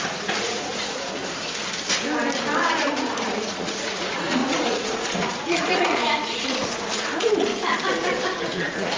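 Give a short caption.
Indistinct chatter of several people in a large room.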